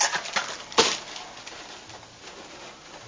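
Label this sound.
plastic packaging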